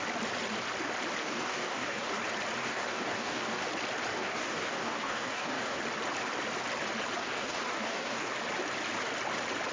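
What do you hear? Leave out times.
Stream water flowing: a steady, even rush with no breaks or changes.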